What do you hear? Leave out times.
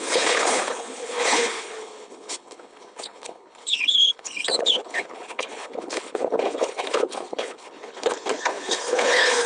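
Old fibre headliner padding being ripped and scraped off a 1989 Toyota van's bare metal roof by a gloved hand: repeated short rustling tears.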